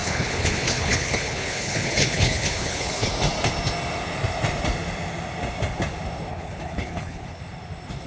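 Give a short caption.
RA3 diesel railbus pulling away on its run, its diesel engine rumbling and its wheels clicking over the rail joints. The sound fades steadily as the train draws off into the distance.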